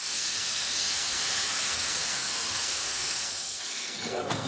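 Compressed air hissing out of a race car's pneumatic air jacks as they are released and the car is lowered onto its wheels. The loud, steady hiss stops about four seconds in.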